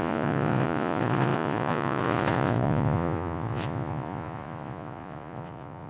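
A car passing by on the street: its tyre and engine noise swells to a peak about two seconds in, then fades away. A single sharp click comes near four seconds in.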